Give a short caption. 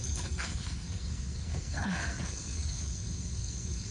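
Night insects, crickets, trilling steadily and high over a low rumble, with scattered clicks and knocks of camp gear being handled on a table.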